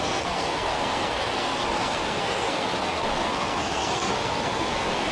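Steady hiss of woodland ambience with a few faint, high-pitched bird chirps, most of them around four seconds in.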